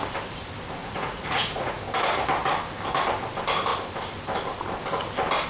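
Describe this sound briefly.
Dog gnawing a large cooked marrow bone: irregular clicks, scrapes and knocks of teeth on hard bone, a few of them louder.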